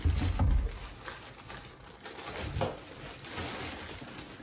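Clear plastic bag crinkling and rustling as it is worked off the top of a loudspeaker cabinet, with a dull thump about half a second in and a few sharper crackles.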